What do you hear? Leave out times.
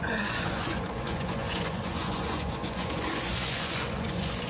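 Rolled diamond-painting canvas being handled and unrolled on a table.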